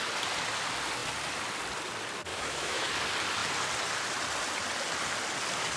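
Rocky mountain stream rushing over stones in small whitewater cascades, a steady loud rush of water. It drops away suddenly just before the end.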